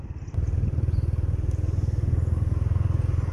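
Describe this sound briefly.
Motorcycle engine running under way, with wind noise on the microphone.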